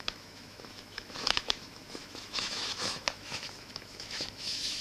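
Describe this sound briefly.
Cardboard LP record sleeves being handled and slid against each other.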